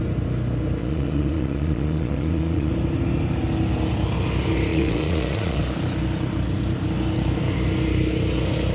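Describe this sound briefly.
Quad bike (ATV) engines running and revving up and down as they ride.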